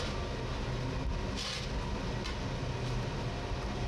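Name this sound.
tortoise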